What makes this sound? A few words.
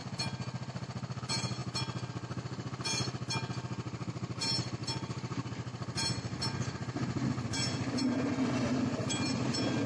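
crossing bell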